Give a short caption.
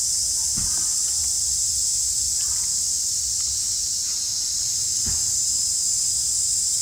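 Steady, high-pitched insect chorus droning without a break, with a few faint knocks.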